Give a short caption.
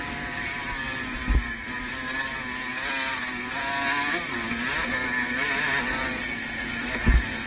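A 1980 Honda CR125R's two-stroke single-cylinder engine revving hard and falling off again and again as it is ridden through the gears over a dirt motocross track, with wind and track noise. Three short low thumps cut in along the way.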